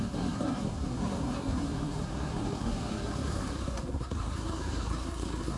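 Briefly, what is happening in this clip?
Yamaha YZ250F four-stroke single-cylinder dirt bike engine running under way.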